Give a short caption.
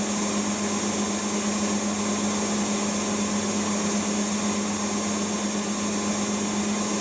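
Siemens Serie IQ WIQ1430 washing machine on a high-speed spin during its cotton final spin: a steady motor whine over the rush of the spinning drum.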